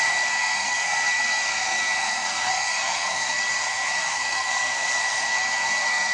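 Small handheld hairdryer blowing steadily: a rush of air with a constant fan-motor whine held at one pitch.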